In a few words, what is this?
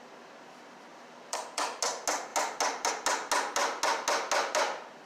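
hammer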